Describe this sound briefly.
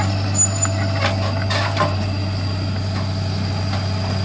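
Komatsu PC75 mini excavator's diesel engine running steadily under working load.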